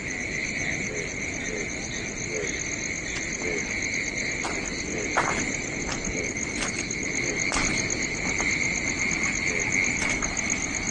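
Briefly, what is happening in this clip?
A steady chorus of crickets and other night insects at two pitches, a high pulsing trill over a lower continuous chirr.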